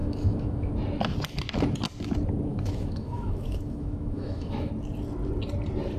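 Close-up eating sounds: biting and chewing chicken and a flatbread wrap, with a cluster of sharp crunchy clicks about one to one and a half seconds in and another sharp click near the end.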